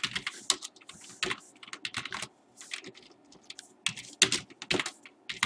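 Typing on a computer keyboard: irregular keystrokes, with a short lull about halfway through before the typing picks up again.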